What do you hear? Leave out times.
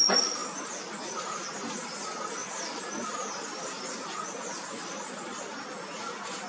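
Ambience of faint, scattered bird chirps and insects.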